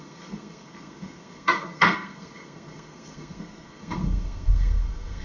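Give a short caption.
Kitchen handling noises as a wooden cutting board and cookware are picked up and moved.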